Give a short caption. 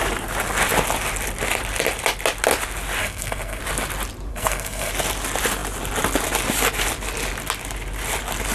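Bubble wrap being handled and unwrapped, crinkling and rustling throughout.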